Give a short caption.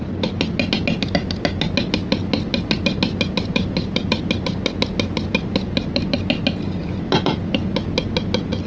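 Steel palette knife mixing thick paint on a flat surface.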